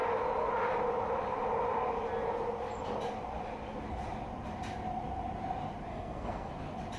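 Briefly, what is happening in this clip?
Piccadilly line 1973 Stock tube train running through a tunnel, heard from inside the carriage.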